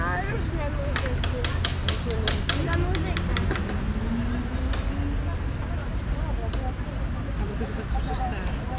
Gdańsk, Polska - IKM piknik 3
Nagranie zrealizowane podczas pikniku Instytutu Kultury Miejskiej